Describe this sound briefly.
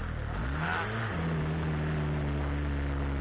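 Off-road 4x4's engine held at high revs as it claws through deep mud.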